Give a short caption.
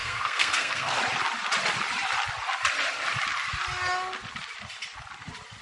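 Express train running along the track: steady wheel and coach rolling noise with scattered clicks.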